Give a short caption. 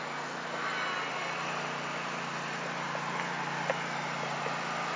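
Steady high-pitched insect chorus over a low, even hum, with a few faint ticks late on.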